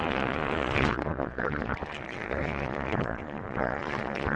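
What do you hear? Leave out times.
Breaking surf and churning whitewater splashing over a camera at water level as a surfer paddles out through a set. A loud, steady rushing runs throughout, with many sharp splashes.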